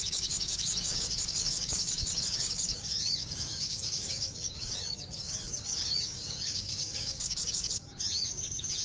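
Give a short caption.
Olive-backed sunbirds (sogok ontong) calling in a busy bird-lure recording: a dense, unbroken chorus of rapid, high-pitched chirps and trills from many birds at once, played to draw wild sunbirds in.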